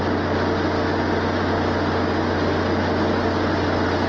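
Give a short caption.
Wood-Mizer LT15 bandsaw sawmill's engine running at a steady speed, a constant low hum that does not change.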